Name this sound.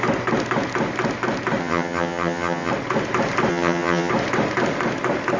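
briquetting machine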